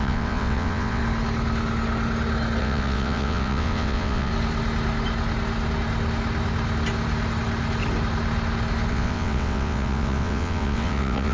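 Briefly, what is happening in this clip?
Diesel engine of a heavy road roller running at a steady speed, a constant low hum with no change in pitch or load.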